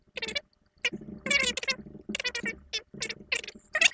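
A person's voice in short, high-pitched, unintelligible bursts, with a brief pause about a second in.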